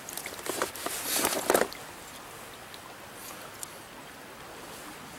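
A few clicks and short rustling noises of hands handling gear in the first two seconds, then the faint, steady rush of a flowing stream, with one more small click a little before the middle.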